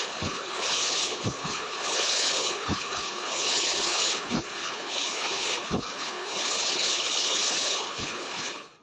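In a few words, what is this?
hair dryer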